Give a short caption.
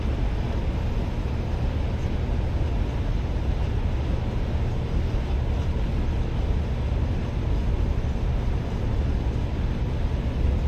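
Moving passenger coach, its engine and road noise a loud, steady low rumble that holds evenly throughout.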